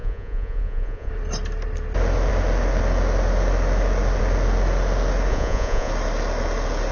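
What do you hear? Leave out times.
Small rotary tool with a cutoff disc grinding a groove along a crack in a cast metal frame, ahead of welding. It runs in several separate runs, its whine rising and falling in pitch as the disc bites and eases off, and ends in a steadier rushing grind.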